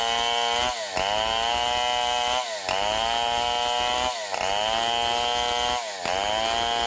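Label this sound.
chainsaw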